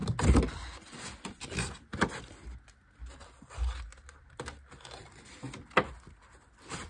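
Stiff kraft cardstock being handled by hand as a tab is worked through a slot and folded: scattered rustles, scrapes and light clicks of card, the loudest just after the start, about two seconds in and about six seconds in.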